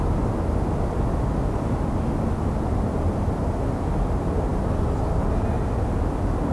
Berlin: Vermessungspunkt Friedel- / Pflügerstraße - Klangvermessung Kreuzkölln ::: 29.05.2011 ::: 00:14
Berlin, Germany, 29 May